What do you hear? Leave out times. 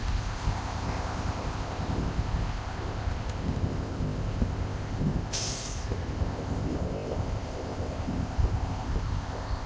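Heavy diesel trucks idling, a steady low rumble.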